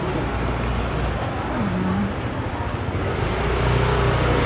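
Steady background hum and rushing noise of a busy street-food market, with faint voices in the background.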